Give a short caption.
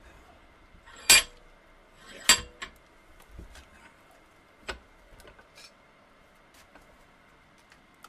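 Metal-on-metal clinks and knocks from a bench vise and steel parts being handled while a pivot bush is pressed into a track rod end as an interference fit. Scattered irregular clinks.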